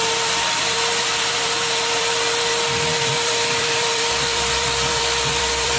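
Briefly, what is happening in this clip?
DeWalt 9-gallon shop vac switched on for dust extraction.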